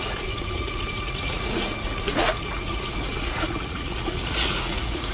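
Tap water running steadily into a sink. A few short, sharp swishes of a straight razor being stropped on a leather strop sound over it.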